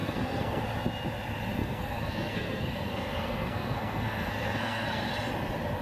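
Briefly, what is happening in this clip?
Claas Jaguar 970 self-propelled forage harvester working under load, engine and chopper running steadily as it cuts and chops whole-crop triticale and blows it into a trailer.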